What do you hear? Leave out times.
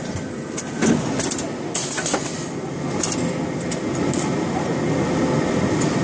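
Automatic garment bagging machine at work: short hisses of air and repeated clicks of its mechanism as it wraps shirts in poly film, over a steady hum and the noise of a large hall.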